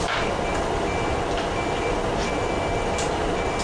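A single sharp click about a third of a second in, then a few faint ticks, over quiet room noise with a faint thin high tone that comes and goes.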